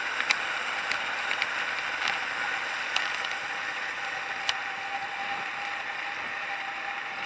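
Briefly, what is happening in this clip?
Riding noise on a moving two-wheeler.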